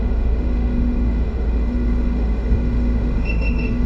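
A steady mechanical hum runs throughout. About three and a half seconds in there are three quick faint beeps, and near the end a single sharp metal clank as the loosened steering parts are handled.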